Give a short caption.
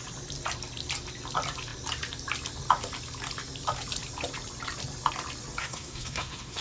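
Bathroom sink tap running steadily.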